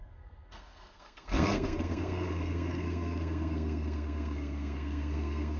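Chevrolet Corvette C6 Z06's 7.0 L LS7 V8, breathing through American Racing headers and a Corsa exhaust, starting up. The starter cranks briefly, the engine catches with a loud flare about a second in, then settles into a steady, deep idle.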